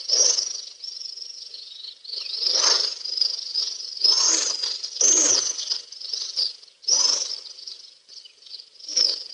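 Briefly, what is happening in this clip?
Small birds chirping in short, broken bursts.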